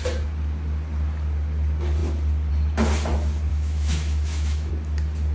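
A pet macaque eating from a plastic spoon: a few short, soft licking and smacking sounds, over a steady low hum.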